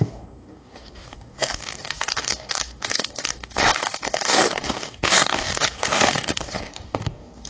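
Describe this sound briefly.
Wrappers of 2018 Panini Classics football card packs being torn open and crinkled by hand, several packs one after another.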